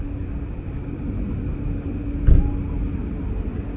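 City street background: a steady low rumble and hum, with one sharp knock or thump about halfway through.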